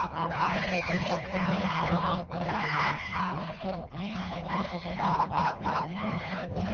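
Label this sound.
goose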